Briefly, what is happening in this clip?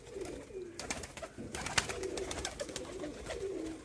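A loft full of domestic pigeons cooing, many birds calling over one another in short, overlapping coos, with a few sharp wing flaps among them.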